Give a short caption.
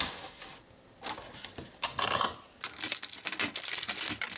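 Hands unpacking an action figure from its cardboard window box: rustling cardboard and rapid clicks of tape and flaps being worked open.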